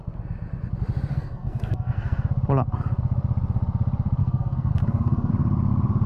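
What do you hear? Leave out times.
Royal Enfield Meteor 350's single-cylinder engine idling with an even, rapid thump while the bike waits in slow traffic.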